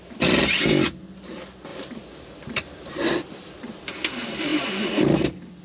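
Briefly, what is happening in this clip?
Cordless drill/driver driving a long screw through a 2x2 board into the floor, run in four short bursts.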